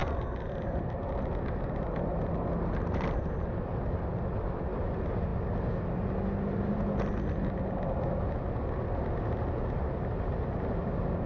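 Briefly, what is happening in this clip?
Yamaha XMAX scooter under way on the road: its engine runs steadily beneath a constant rush of wind and road noise.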